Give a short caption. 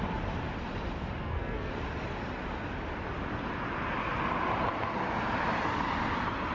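Jet airliner engine noise that swells and eases.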